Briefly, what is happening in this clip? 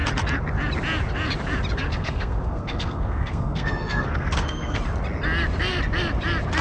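A flock of waterfowl and gulls calling: ducks quacking and gulls crying, the calls short and scattered, over a steady low rumble, with occasional sharp clicks.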